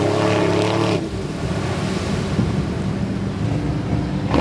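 Lifted 4x4 mud truck's engine revving hard as the truck churns through mud, then easing off about a second in to a lower, rougher running, with a short rev again near the end.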